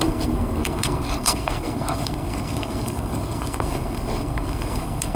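Side cutters snipping and prying at the plastic casing of a small chemical gas sensor: a few sharp plastic clicks and snaps, a cluster in the first second and a half and another pair near the end.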